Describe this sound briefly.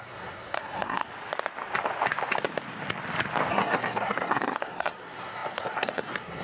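Fireworks display: an irregular, rapid run of sharp bangs from launching and bursting aerial shells, with crackling between them.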